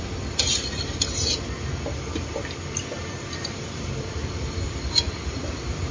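Metal ladle clinking and scraping against a steel pot while scooping rice balls from the water: a short scrape about half a second in, then a few single light clinks, over a steady low hum.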